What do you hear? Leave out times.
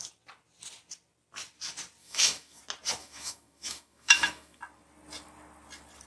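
Small clicks and rustles as a screwdriver and earth lead are worked around the rubber anode cap of a CRT TV picture tube.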